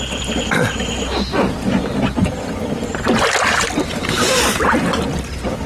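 Hot tub water sloshing over a steady low hum, with a sharp click about half a second in and a few swishes of moving water in the middle.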